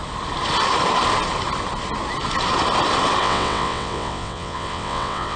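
Small waves washing up the sand at the water's edge: one rush of water about half a second in, and a softer, longer one about two and a half seconds in.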